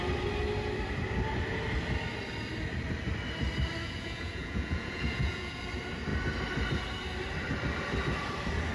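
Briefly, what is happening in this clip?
JR East E231 series and E233 series electric multiple-unit train passing at speed: wheels rumbling over the rails, with the whine of its traction motor inverters as the train re-accelerates.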